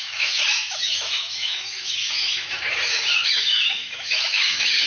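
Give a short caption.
A flock of caged monk parakeets chattering and squawking in a continuous, dense, high-pitched jumble.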